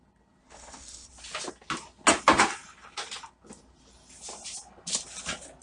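Irregular clunks and clatter of stacked plastic plant pots and a plastic tray being handled and moved, loudest a couple of seconds in.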